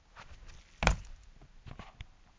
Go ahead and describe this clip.
jump land wood
Jumping and landing on wood floor. Recorded on an Olympus LS-P4.